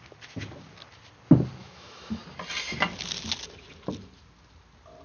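Handling noises from a fuel injection control module in its metal casing being set down and picked up on a shop towel: a few light knocks, the loudest about one and a half seconds in, and a short rustle of gloved hands around three seconds in.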